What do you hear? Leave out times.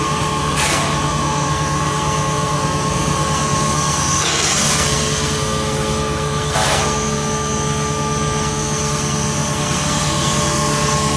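A steady mechanical hum at a fixed pitch, with a thin high whine wavering in pitch above it and a few faint clicks.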